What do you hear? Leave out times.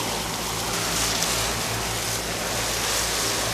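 Water rushing and churning in the wake of a small fishing boat moving at trolling speed, over the steady low hum of its motor.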